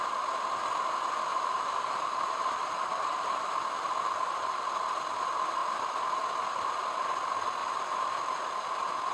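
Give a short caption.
Steady driving noise of a car on a paved road: an even rush of tyre and engine noise, as picked up by a camera mounted on the vehicle.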